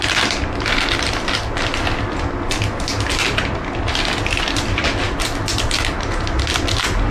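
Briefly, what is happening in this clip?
Plastic zipper bag of cat treats crinkling in irregular bursts as it is handled.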